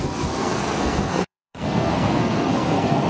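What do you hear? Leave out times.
Ocean surf breaking and washing over rocks: a steady, loud rush of waves.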